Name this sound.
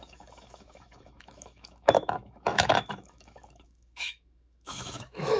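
bong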